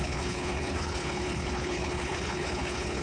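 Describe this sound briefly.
Large marina forklift's engine running steadily as it raises a boat on its forks.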